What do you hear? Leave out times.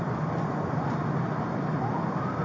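Emergency vehicle sirens wailing faintly in a few rising sweeps, heard from inside a car cabin over a steady low engine hum.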